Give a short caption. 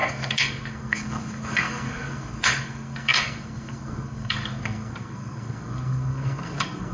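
Irregular metallic clicks and clinks of hand tools and a steel bar against the bare 5.7L HEMI block and crankshaft as the crank is levered on its main bearings, over a low hum.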